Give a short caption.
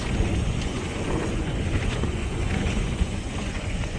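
Mountain bike running fast downhill over a chunky dirt trail: continuous tire rumble with constant rattling and clattering of the bike over rough ground, and wind buffeting a chest-mounted camera's microphone.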